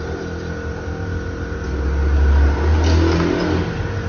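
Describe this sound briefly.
A steady mechanical hum runs throughout.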